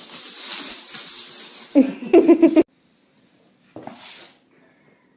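A cat's claws scrabbling and scratching on a smooth wooden floor as it chases a toy. About two seconds in come a few short, loud vocal sounds, and then the sound cuts off.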